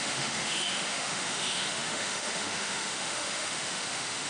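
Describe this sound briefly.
Diesel locomotive horn sounding three blasts.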